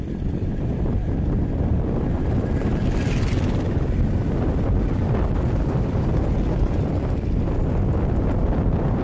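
Heavy wind buffeting on the microphone of a camera on a moving bicycle, a loud steady rumble, with a brief brighter hiss about three seconds in.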